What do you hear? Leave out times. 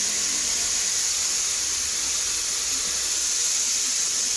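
A steady, even hiss, strongest in the high range, at a constant level.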